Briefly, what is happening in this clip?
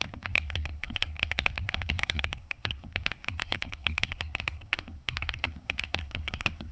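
Fast, continuous typing on a YUNZII B75 gasket-mount mechanical keyboard with LEOBOG Graywood V3 linear switches, a PC plate and ABS double-shot keycaps: a rapid stream of key clacks with a few brief pauses.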